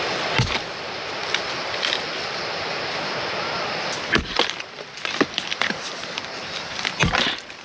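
Firewood being split by hand with a blade: three sharp chopping blows a few seconds apart, the middle one followed at once by a second, lighter hit, with a few smaller knocks between.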